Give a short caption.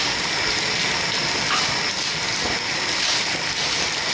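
Hot oil and water sizzling together in a pot of fried onions, whole spices and ginger-garlic paste, with water just poured in. A steady hiss is dotted with many small crackles and pops.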